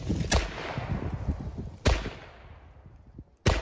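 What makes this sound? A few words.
revolver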